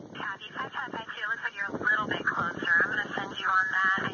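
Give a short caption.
Gusty dust-storm wind buffeting the microphone, rising and falling.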